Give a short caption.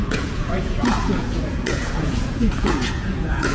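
Pickleball paddles hitting a plastic pickleball back and forth in a fast doubles rally.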